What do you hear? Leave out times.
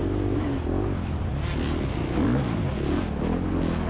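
FX350 dirt bike's single-cylinder four-stroke engine revving up and falling back again and again as the throttle is worked on and off.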